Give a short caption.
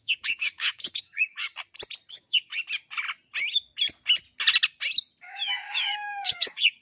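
Long-tailed shrike (cendet, black-capped 'blangkon' form) singing a fast, dense chatter of high chirps and mimicked notes. It starts with a few scattered calls, breaks into a long rapid run.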